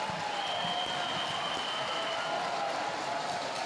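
Audience applauding, fainter than the speech on either side, with a few voices from the crowd under the clapping.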